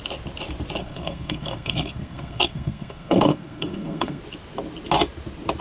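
Screwdriver working out the small screws of a PWK-style slide carburettor's top cap: light, irregular clicks and ticks of metal on metal, with two louder knocks a little after three seconds and about five seconds in.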